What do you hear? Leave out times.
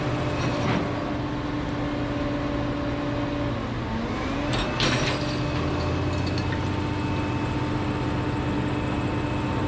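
Liebherr R976 crawler excavator running steadily as it works.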